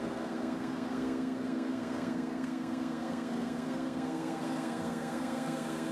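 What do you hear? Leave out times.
Engine of a shipyard mobile boat lift running steadily with an even hum while it lowers a boat in its slings toward the water.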